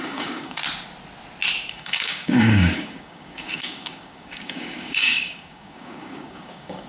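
Hand tools and steel parts clicking and knocking against each other while the timing chain assembly is bolted up on a Jaguar E-Type's XK straight-six engine. There are several sharp metal clicks, the loudest about five seconds in, and a short low sound that slides down in pitch about two seconds in.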